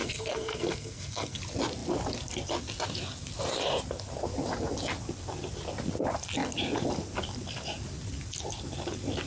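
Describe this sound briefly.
Close-miked chewing of a mouthful of fish curry and steamed rice, eaten by hand: many quick, irregular wet clicks and smacks of the mouth.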